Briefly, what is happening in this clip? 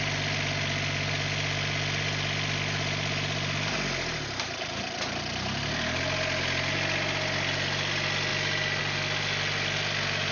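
Engine of a large Yanmar ten-row riding rice transplanter running steadily while it plants. Its pitch dips and recovers a few times.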